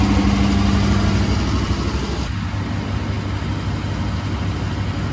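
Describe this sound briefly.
Ambulance engine idling steadily.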